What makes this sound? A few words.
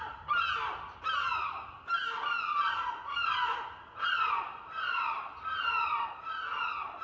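bird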